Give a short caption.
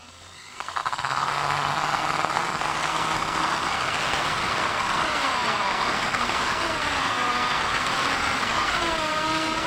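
A 500-watt AEG SB 500 RE impact drill running under load, driving a self-drilling screw into steel C-channel.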